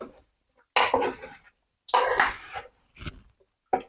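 Two wooden spoons tossing raw chicken, potato slices and peppers in a stone-coated metal roasting pan: four separate bursts of knocking and scraping about a second apart.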